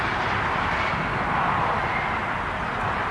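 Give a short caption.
Airliner engine noise: a steady rumble with no clear start or stop.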